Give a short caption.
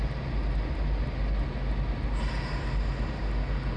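Steady low rumble of a running vehicle.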